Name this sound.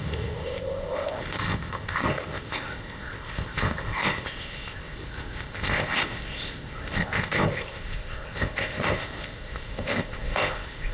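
dog, kitchen knife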